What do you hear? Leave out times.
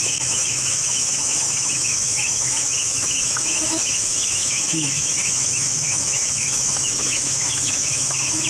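Forest insects droning steadily at a high pitch, with rapid chirping under the drone.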